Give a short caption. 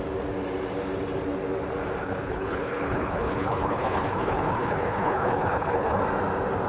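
The four Rolls-Royce AE 2100 turboprop engines of a Lockheed WC-130J Hercules are running on the runway.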